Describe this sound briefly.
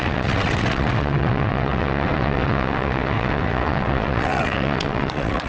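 Explosive demolition charges going off on a highway bridge.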